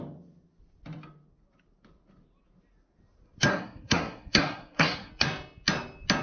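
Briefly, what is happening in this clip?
A curved machete blade chopping into the lid of a metal oil tin, sharp metallic strikes to cut it open: a couple early on.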